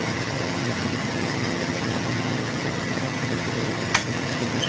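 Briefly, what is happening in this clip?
Metal lathe running at about 400–500 RPM while a 5/8-inch twist drill, fed by the carriage power feed, bores into aluminium.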